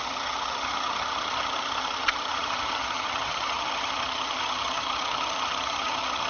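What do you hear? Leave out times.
Siemens 2000 16mm cine projector running, its motor and cooling fans giving a steady whir with a low hum.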